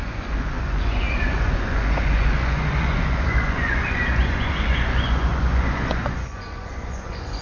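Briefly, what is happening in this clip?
Woodland ambience: small birds chirping and singing over a steady low rumble. The background shifts abruptly a couple of times where shots are cut together.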